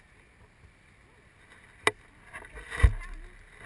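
A small hooked fish splashing at the surface as it is reeled to the bank and swung out of the water. There is a sharp click about one and a half seconds in, and low thumps and rustling around the middle and near the end.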